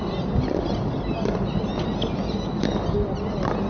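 Pickleball paddles hitting the hard plastic ball in a rally: a string of sharp pops, about four loud ones at uneven spacing of roughly a second, with fainter knocks between.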